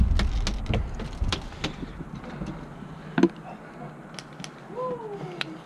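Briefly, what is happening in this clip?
Heavy footsteps thudding on a plywood bunker's wooden plank floor, mixed with sharp clicks and snaps of airsoft gunfire and gear knocking.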